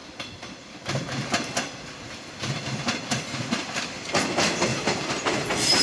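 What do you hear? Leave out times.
JR 115 series electric multiple unit approaching and passing close by, its wheels clicking over the rail joints.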